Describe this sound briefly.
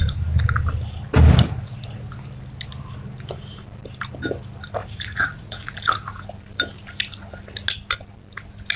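Close-up chewing and crunching of slate pencil.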